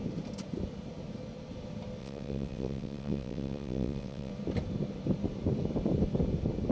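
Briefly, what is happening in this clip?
Wind buffeting the microphone on a ship's open deck, a low gusting rumble.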